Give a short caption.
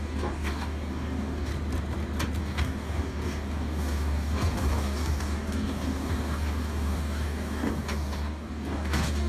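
Diesel engine of a Crane Carrier garbage truck with a Leach rear-loader body.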